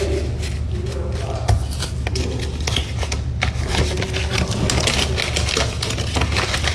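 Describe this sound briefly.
Paper banknotes being counted by hand: an irregular, continuous run of crisp flicks and crinkles as bills are thumbed off a thick stack.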